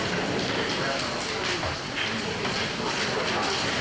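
Papers being handled and rustled close to a table microphone, in a few short rustles, over low background murmur of voices in a meeting hall.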